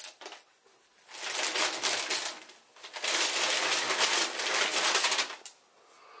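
Shoebox tissue paper rustling and crinkling in two long bursts as a sneaker is pulled out of its wrapping.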